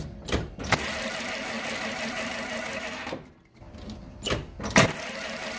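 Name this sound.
car starter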